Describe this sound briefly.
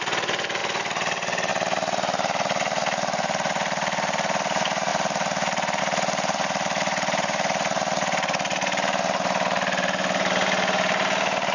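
Sears Suburban garden tractor engines running steadily while the tractors push dirt with their front blades.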